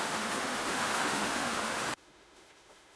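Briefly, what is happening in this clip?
Heavy rain pouring down steadily with a dense, even hiss.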